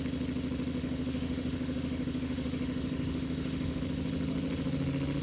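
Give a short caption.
Garden tractor engine idling steadily and loudly, with a deep, even note.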